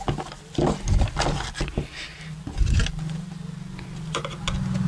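Cardboard box of a Vivo V17 Pro smartphone being handled: short knocks and rustles as the lid slides off and the box is moved about. A low steady hum comes in about three seconds in.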